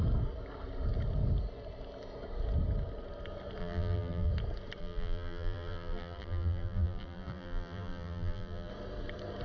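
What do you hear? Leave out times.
Underwater sound picked up by a GoPro on a pole: irregular low thumps and rushing as the camera housing moves through the water, with scattered faint clicks and a steady low hum underneath.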